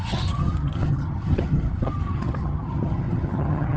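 A faint siren wailing, slowly rising and then falling in pitch, over a low rumble, with a few sharp clicks.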